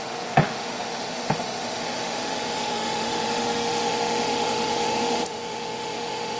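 Wanhao Duplicator 4 3D printer's cooling fan running with a steady whirring hum, blown over a freshly finished print to cool it. Two short clicks sound about half a second and one and a half seconds in, and the hum drops slightly in level a little past halfway.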